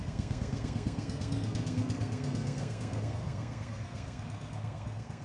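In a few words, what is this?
engine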